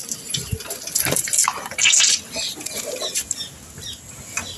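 Ripe tomatoes being crushed under a car tyre: faint wet squelches and small pops, loudest about two seconds in.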